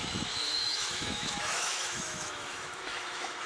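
Road traffic noise, with one vehicle passing that swells and fades about one and a half seconds in.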